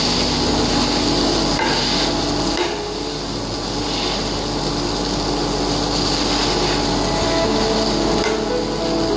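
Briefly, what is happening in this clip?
A steel potato masher squashing boiled kidney beans in a nonstick pan, with a few sharp knocks as the masher strikes the pan.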